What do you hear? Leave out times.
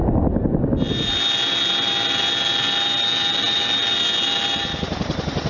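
Boeing CH-47 Chinook tandem-rotor helicopter hovering low: steady rotor and engine noise with a high, steady whine. The sound changes abruptly several times, the whine dropping out and coming back.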